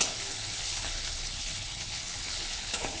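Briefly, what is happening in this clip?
Sliced onions sizzling in hot oil in a metal kadai, stirred with a metal spatula that clinks and scrapes against the pan a handful of times.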